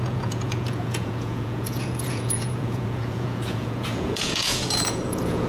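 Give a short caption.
Scattered metallic clinks and taps of a hand wrench and a seal installer tool being unbolted and pulled off a diesel engine's front cover.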